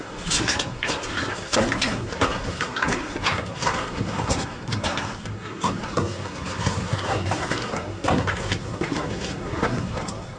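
Footsteps on the rocky floor of a mine tunnel: irregular steps and knocks, the sharpest about one and a half seconds in.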